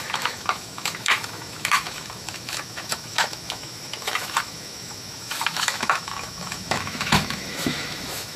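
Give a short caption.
Irregular clicks, taps and light scrapes of the black plastic case of a small portable cassette player being handled, pressed together and set down on a workbench, over a faint steady high-pitched whine.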